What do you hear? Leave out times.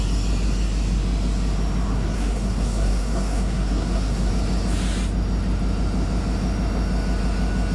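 Union Pacific Big Boy 4014, a 4-8-8-4 articulated steam locomotive, working its train up the Wasatch grade: a loud, steady rush of exhaust and rolling train.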